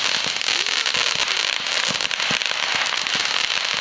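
Multi-shot consumer fireworks cake firing: a dense, continuous run of rapid crackles and pops as several shots go up at once.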